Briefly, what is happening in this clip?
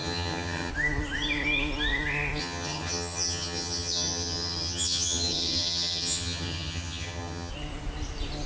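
Birds singing outdoors.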